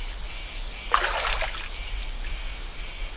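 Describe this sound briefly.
Water splashing and trickling as hands scoop mud and water from the bottom of a shallow mud-bath pool, in two bursts.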